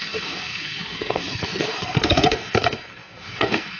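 Cubes of pork fat sizzling in hot oil in a pot, a steady hiss. A quick run of sharp clicks and knocks comes about two seconds in, and one more near the end.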